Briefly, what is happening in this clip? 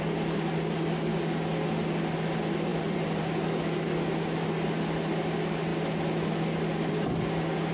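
Steady hum of an air scrubber's fan running throughout.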